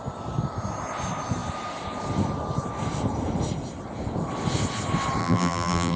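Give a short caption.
Jet Munt 100 model jet turbine whining as the model comes in low on its landing approach.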